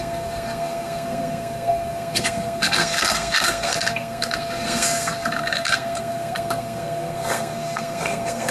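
Kittens' claws and fur scratching and rustling close to the microphone, in a cluster of scratchy clicks loudest about three seconds in, with a few lone clicks near the end. A faint steady tone sits underneath.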